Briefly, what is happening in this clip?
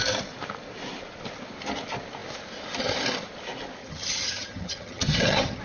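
Irregular scraping and rubbing strokes against a hard surface, with a few sharper, louder strokes among them.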